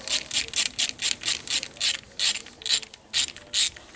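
Hand ratchet clicking in quick even strokes, about four a second, undoing the bolts on a front differential casing; the clicking stops shortly before the end.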